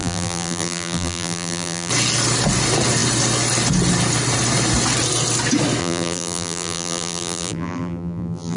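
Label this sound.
water tap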